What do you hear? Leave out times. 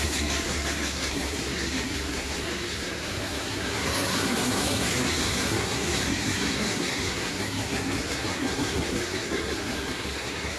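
Cars of a BNSF manifest freight train, covered hoppers, tank cars and boxcars, rolling past at track speed: a steady rumble of steel wheels on rail with a run of clicking over the rail joints, swelling and easing slightly as the cars go by.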